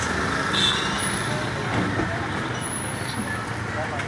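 Motor vehicle traffic noise: engines running steadily with road noise, with no single event standing out.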